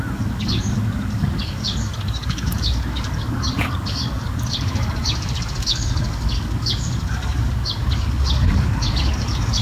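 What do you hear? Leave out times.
Small birds chirping.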